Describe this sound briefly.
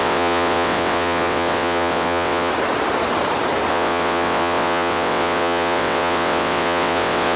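Steady, even rushing noise with no distinct events or tones.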